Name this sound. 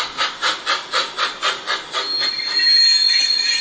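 model locomotive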